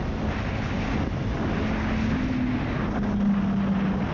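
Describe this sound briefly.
Motorcycle engine running at highway speed under heavy wind rush.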